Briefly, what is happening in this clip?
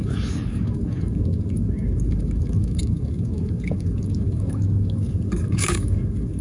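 A steady low rumble, with scattered light clicks and taps of crabs being handled and dropped into a plastic bucket.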